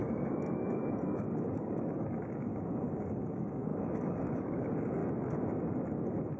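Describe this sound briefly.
Airbus A320 jet engines spooling up to takeoff thrust, heard inside the passenger cabin.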